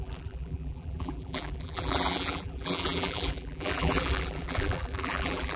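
Thin clear plastic bag crinkling and rustling in gloved hands as a cordless ratchet is worked out of it. The rustles come in irregular bursts, faint at first and busier from about two seconds in.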